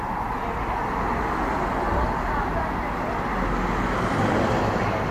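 Busy city-street traffic: cars, a ute and a bus running along the road beside the footpath in a steady wash of engine and tyre noise, swelling as vehicles pass close.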